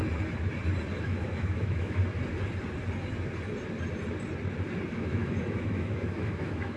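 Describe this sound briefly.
Freight train cars rolling past: a steady rumble of steel wheels on the rails.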